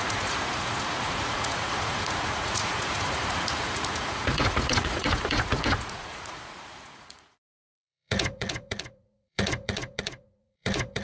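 Steady rain with scattered drips, then a run of louder, sharper drops before it fades out. After a moment of silence come three short clusters of quick, sharp clicks.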